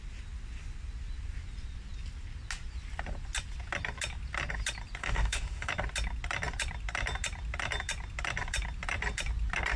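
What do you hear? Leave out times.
Striking mechanism of a KLD-4013 slow-striking railway level-crossing bell, running on 19 V with the bell dome off.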